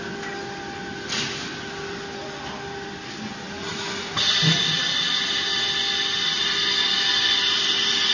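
Automatic-loading CNC router running: a steady machine hum with a few faint held tones and a brief knock about one and a half seconds in. About four and a half seconds in, a louder high-pitched hissing whine cuts in suddenly and holds.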